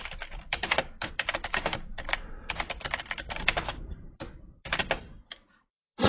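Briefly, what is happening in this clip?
Typing on a computer keyboard.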